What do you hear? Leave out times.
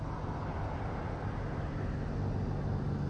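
Diesel engine of a Pierce Dash fire engine/tanker running steadily.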